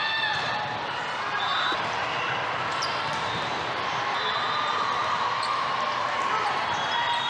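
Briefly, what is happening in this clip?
Indoor volleyball play: the ball is struck and bounces, with many voices from players and spectators echoing in a large hall. Short high tones and squeaks are heard now and then.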